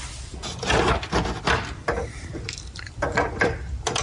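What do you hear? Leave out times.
Scattered soft clicks and taps of steel needle-nose pliers and small plastic parts being handled, coming in a few short clusters.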